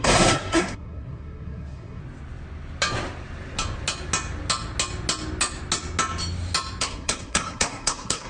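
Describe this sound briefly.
Pneumatic impact wrench firing in a series of short rattling bursts on the hub of a brake disc clamped in a vise.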